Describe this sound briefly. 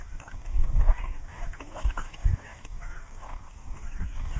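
Birds calling over and over in short arched chirps, over uneven wind rumble on the microphone.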